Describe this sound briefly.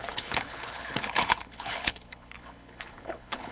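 Scattered mechanical clicks and light knocks from an opened late-1980s RCA VCR being operated and handled, over a steady low hum.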